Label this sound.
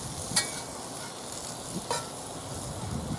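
rooster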